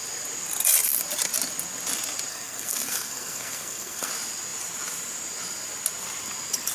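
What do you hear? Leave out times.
Plastic snack bag of potato chips crinkling and rustling in irregular bursts as it is handled and torn open.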